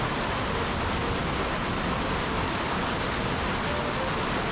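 Heavy rain falling together with a stream rushing over a sloping rock bed: a loud, steady, unbroken rush of water noise.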